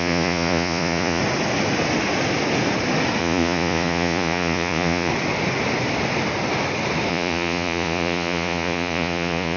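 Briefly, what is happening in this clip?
Fast floodwater rushing and churning over concrete and spilling over a river weir: a loud, steady rush.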